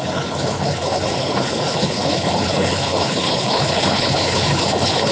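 Kubota DC-70 combine harvester's diesel engine running steadily with a low hum, slowly growing louder as the machine comes closer.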